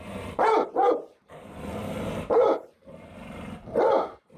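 Pit bull barking with its head thrown back: four short, high, yowling barks, two close together near the start, then one in the middle and one near the end. A lower grumbling growl runs in the gaps between them.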